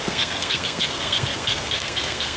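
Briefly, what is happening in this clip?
Frog chorus.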